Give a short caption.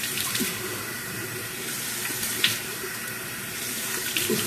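Bathroom sink tap running steadily while water is splashed onto the face by hand to rinse it.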